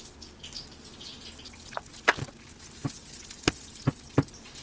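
A kitchen knife cutting through a soft block of tofu and tapping down on a plastic cutting board: about six sharp, irregular taps, starting about two seconds in.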